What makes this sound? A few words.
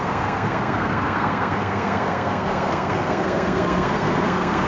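car engine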